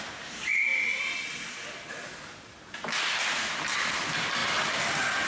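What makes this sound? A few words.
whistle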